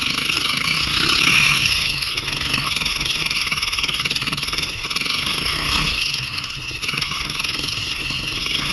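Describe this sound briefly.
Small dirt bike engine running.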